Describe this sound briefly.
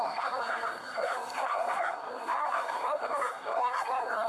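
Many hunting dogs yelping and barking at once, their high excited cries overlapping without a break.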